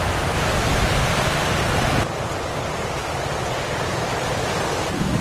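Steady wash of sea waves on a rocky shore, mixed with wind on the microphone. About two and a half seconds in it drops to a quieter, duller wind-and-sea background.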